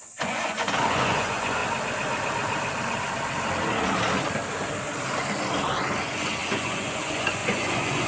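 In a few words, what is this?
truck engine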